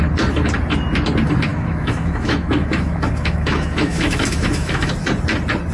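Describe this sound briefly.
Backyard hens pecking.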